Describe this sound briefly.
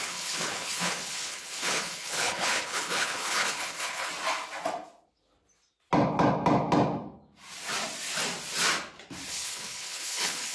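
Plastering float rubbed over a rendered wall in quick back-and-forth strokes, a steady scratchy rasp.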